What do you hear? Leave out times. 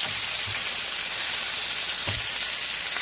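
Tandoori-marinated chicken drumsticks sizzling in hot oil in a pan over high heat: a steady frying hiss with scattered small crackles.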